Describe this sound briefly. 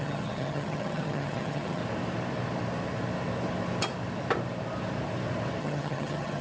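Steady mechanical hum.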